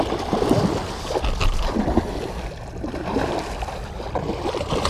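Hooked muskellunge thrashing and splashing at the water's surface beside the boat: a run of irregular splashes and slaps of water that starts suddenly.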